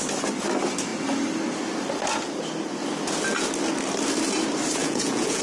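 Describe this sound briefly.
Unpacking noise: cardboard box flaps and packing rustling, with scattered light knocks as a wooden cover board and coils of corrugated plastic suction hose are lifted out.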